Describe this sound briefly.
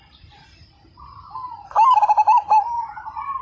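Zebra dove (perkutut) cooing in repeated rolling phrases.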